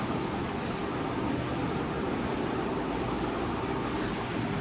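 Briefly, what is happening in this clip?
A steady, even rumble and hum of machinery or traffic noise, with no rise or break.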